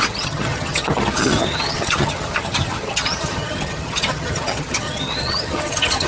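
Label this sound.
insects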